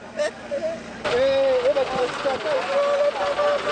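A man wailing in grief, loud drawn-out cries that waver in pitch. The cries break off briefly about a second in, then go on in one long held cry.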